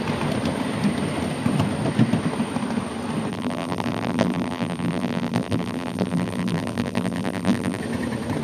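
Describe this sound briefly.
Ride-on cars of a miniature live-steam railroad rolling along the track, heard from aboard: a steady rumble with a constant clatter of wheels on rail.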